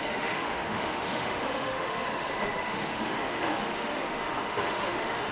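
Factory-floor machinery noise: a steady rushing din with a thin high whine running through it and a few sharp clanks scattered across it.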